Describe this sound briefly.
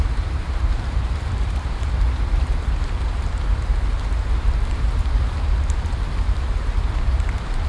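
Steady rain falling on forest foliage: an even hiss with a low rumble underneath and scattered ticks of single drops.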